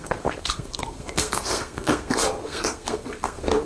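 Close-miked biting and chewing of the hard chocolate coating of an ice cream bar: a quick run of crisp cracks and crunches, several a second.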